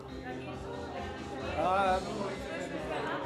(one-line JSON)
{"title": "berlin, manteuffelstraße: club - the city, the country & me: confusion of tongues?", "date": "2016-07-03 02:03:00", "description": "french tourist ordering tequila\nthe city, the country & me: july 3, 2016", "latitude": "52.50", "longitude": "13.43", "altitude": "40", "timezone": "Europe/Berlin"}